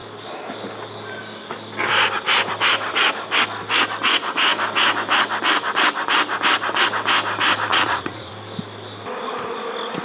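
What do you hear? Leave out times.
Bee smoker's bellows pumped by hand in a steady rhythm, puffing air through the fuel to stoke it and make more smoke.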